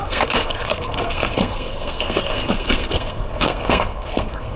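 Cardboard parcel being torn open by hand: packing tape and flaps pulled and ripped, giving irregular crackles and sharp clicks.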